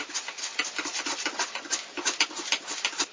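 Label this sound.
hand plane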